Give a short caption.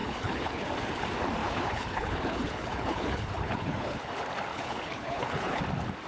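Wind buffeting the microphone over a steady wash of shallow surf, with the splashing of feet wading through knee-deep sea water.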